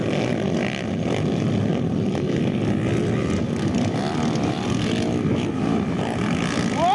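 A pack of underbone motorcycles racing around a dirt motocross track, their engines running together in a dense drone. Near the end one bike close by revs sharply up and back down.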